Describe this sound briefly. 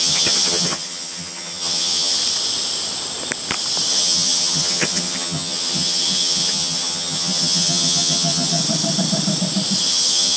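Rainforest insects droning steadily in a high, pulsing chorus.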